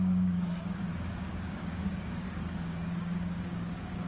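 Car engine idling steadily amid street traffic noise, its low hum shifting slightly in pitch a couple of times.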